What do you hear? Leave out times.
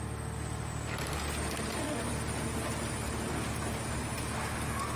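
Hydraulic scrap car-shell baler running steadily as its press lids open, with a few sharp cracks and creaks of crushed sheet metal shifting in the press box.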